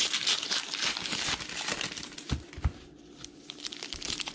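Trading-card pack wrapper crinkling and tearing as it is opened by hand, with two short low thumps about two and a half seconds in. The crinkling eases off briefly just after three seconds, then picks up again near the end.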